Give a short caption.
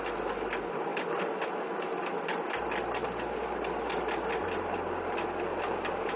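Homemade chicken plucker running: a 3/4-horsepower electric motor belt-driving a spinning hub of rubber plucking fingers, with a steady hum.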